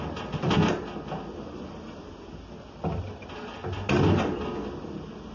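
A few short metallic knocks and clicks from a stainless Cornelius keg post and its poppet being handled as the poppet is pushed out with a wooden skewer. The loudest knock comes about four seconds in and rings briefly.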